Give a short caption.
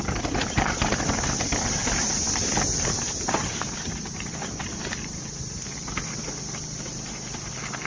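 2022 YT Capra full-suspension mountain bike descending a rocky dirt downhill trail: tyres crunching over dirt and rock with the frame and parts rattling.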